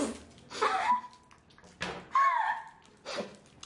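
Four short hissy puffs of breath blown out through pursed lips and a wad of chewing gum while trying to blow a bubble, two of them with a short squeaky sliding tone.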